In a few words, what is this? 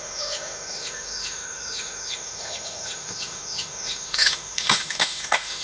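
chopping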